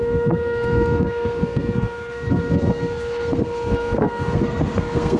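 Sentry 10V outdoor warning siren reaching full pitch just after the start and then holding one steady tone, with wind gusting on the microphone.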